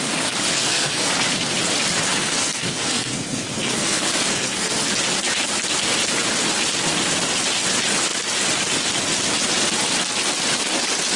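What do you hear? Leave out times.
Heavy rain falling steadily during a thunderstorm: a dense, even hiss of downpour on the surfaces around.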